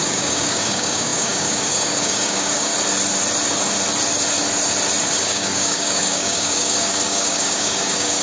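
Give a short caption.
Steady industrial roar at a steel furnace where molten metal is flowing, with a faint steady hum underneath.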